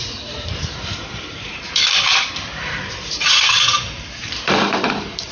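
Usha sewing machine head being handled and set into its wooden table stand: three short metallic clanks and knocks about a second apart, the last one heavier.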